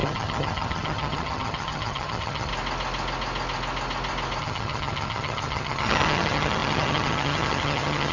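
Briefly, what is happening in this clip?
Caterpillar 320L excavator's diesel engine running steadily, heard in several cuts at different engine speeds.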